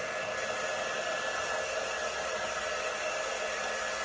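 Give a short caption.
Handheld hair dryer running steadily on one setting: a constant rush of blown air with a steady motor whine.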